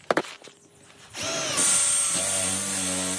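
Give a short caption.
Cordless drill-driver running in four short bursts, its motor whine changing pitch under load as it drives screws into a metal keyhole fitting on a wooden railing, with light knocks and clicks from handling between bursts.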